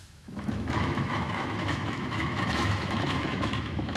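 A wooden table being pushed across a stage floor, scraping steadily for about three and a half seconds from half a second in.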